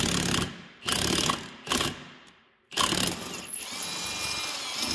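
Cordless impact wrench hammering: three short bursts, then a longer steady run from about three seconds in. It is driving the threaded rod of a bearing press to draw a new drive-shaft bearing into its housing.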